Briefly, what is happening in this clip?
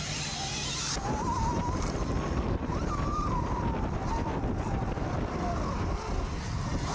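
Electric dirt bike motor whining, its pitch rising and falling with the throttle, over heavy wind noise.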